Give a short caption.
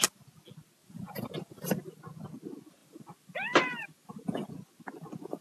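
Week-old kittens mewing.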